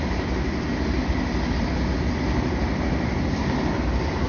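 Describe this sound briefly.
Vande Bharat Express electric multiple unit running at speed, accelerating past 120 km/h, heard from inside the coach: a steady rumble of wheels on rail, with a faint steady high tone over it.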